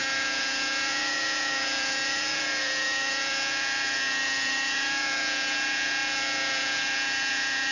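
RC helicopter's RJX Extreme 50 nitro engine and rotors running steadily in a hover, a high whine with a slight wavering in pitch around the middle. The engine is being broken in.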